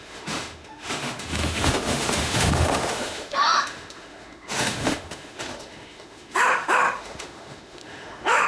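Foil balloons crinkling and rustling as they are handled, with a brief warbling whine about three seconds in. Near the end a German Shepherd gives two quick barks, then one more, the loudest sounds here.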